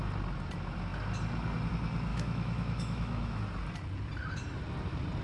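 Ram 2500 pickup's engine running at low speed as the truck creeps over rough bush ground, its note rising a little about a second in and easing off again near the end. Faint sharp clicks come through now and then.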